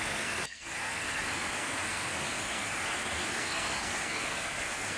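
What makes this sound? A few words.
waterfall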